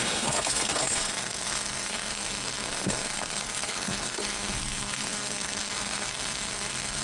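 Car keys jangling as the ignition of a Peugeot 306 diesel is switched on, followed by a faint steady hiss with a few soft clicks while the glow plugs preheat before cranking.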